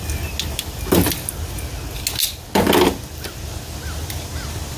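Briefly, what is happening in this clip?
2011 Toyota Camry's fuel pump access cover being pried loose from its sealant under the rear seat.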